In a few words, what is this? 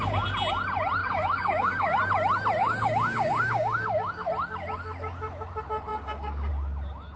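siren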